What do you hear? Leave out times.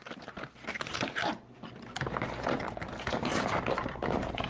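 A Priority Mail paper and cardboard package being handled and torn open by hand: irregular crinkling and rustling with many sharp crackles and taps.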